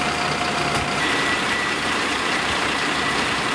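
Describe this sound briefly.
Fire engines' diesel engines running steadily and loudly.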